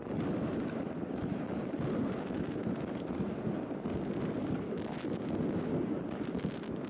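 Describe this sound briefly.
Many aerial fireworks and rockets going off across a city at once: a loud, near-continuous din of overlapping bangs and crackles, with no let-up.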